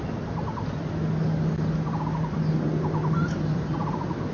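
Small birds chirping in short, rapid trills several times over a steady low hum and a background hiss.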